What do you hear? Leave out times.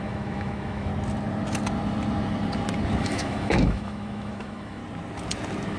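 Doors of a 2019 Toyota Corolla being shut.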